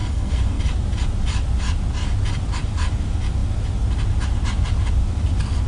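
A tiny metal spoon scraping cinnamon sugar across miniature rolled-out dough and scooping it from a small dish, a run of short scratching strokes, about two or three a second, with a few more near the end.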